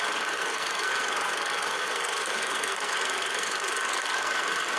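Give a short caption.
A film projector running: a steady mechanical rattle and whir with one constant tone over it.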